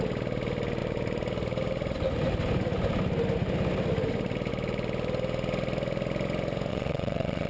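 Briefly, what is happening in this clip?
Go-kart engine heard onboard, running under load around the track, its pitch rising and falling as the kart speeds up on the straights and slows for the corners.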